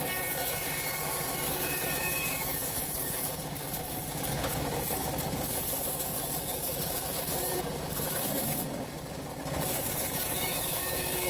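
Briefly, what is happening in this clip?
Homemade bandsaw sawmill running steadily as its blade rips teak and acacia boards lengthwise, with the hiss of the cut rising and falling.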